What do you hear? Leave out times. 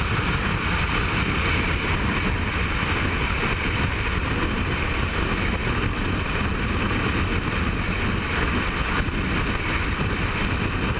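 Loud, steady rush of freefall wind over a skydiver's helmet-mounted camera microphone, unbroken throughout.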